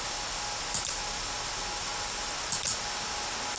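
Computer mouse clicking a handful of times, quick sharp clicks, several in close pairs, spaced unevenly, over a faint steady hum.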